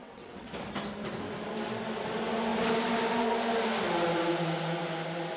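Race car engine running in the pit lane, a steady tone whose pitch drops about three and a half seconds in, over a rushing noise that swells through the middle.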